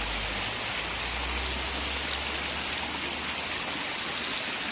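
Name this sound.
stream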